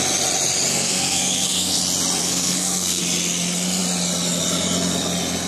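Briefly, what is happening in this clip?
Boat engine running steadily under way, with water and wind rushing past the open-sided hull.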